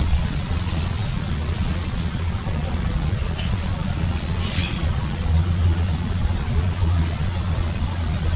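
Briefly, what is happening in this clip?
A pileated woodpecker pecking at a fallen log.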